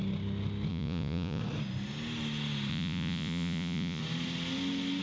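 Turbocharged diesel engine of a John Deere Pro Stock pulling tractor running hard under load on the sled; its revs sag about two seconds in and climb back up, over a high whine that rises steadily.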